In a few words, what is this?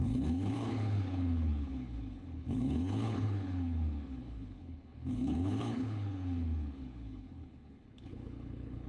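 car exhaust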